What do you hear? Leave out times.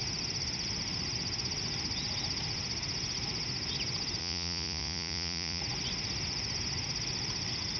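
Steady outdoor bush ambience: a continuous high-pitched drone, a low rumbling haze underneath, and scattered short faint chirps.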